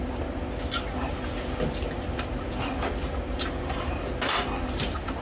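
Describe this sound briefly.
Close-miked eating sounds.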